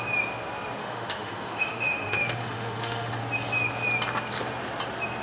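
A bird calling: a high, slightly falling whistle about a second long, repeated four times. A few faint taps come from the gel block being handled.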